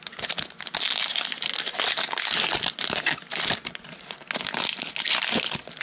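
Foil wrapper of a 2020 Panini Mosaic football card pack crinkling and tearing as it is ripped open by hand: a dense run of crackles with louder bursts, settling near the end.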